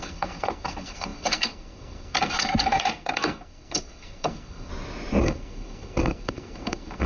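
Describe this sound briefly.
Sharp plastic clicks and knocks of a Keurig single-serve coffee maker being handled: its lid is pulled down and latched and its buttons are pressed.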